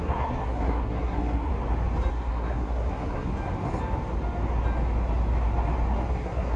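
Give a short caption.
Inside a Tobu Urban Park Line (Noda Line) electric commuter train running along the line: a steady rumble of wheels on rails with a deep low drone underneath.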